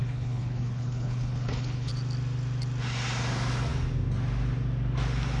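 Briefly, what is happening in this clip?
A few light metal clinks.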